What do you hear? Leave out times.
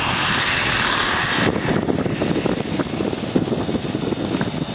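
Align T-Rex 600 Nitro RC helicopter's two-stroke glow engine and rotors running hard in flight, with a whine that shifts in pitch.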